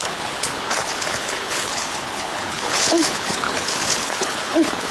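Footsteps and rustling of ferns and undergrowth as people push down a steep forest path, with a few faint clicks early on. Three short low vocal sounds come in the second half.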